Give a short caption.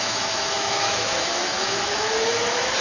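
Sotetsu electric commuter train standing at a station platform with a steady hum, and a couple of brief hisses.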